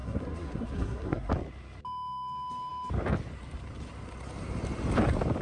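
Motorbike riding along a lane, its running and wind buffeting the microphone, with a few louder gusts. A steady, high, censor-style beep tone sounds for about a second, about one and a half seconds in.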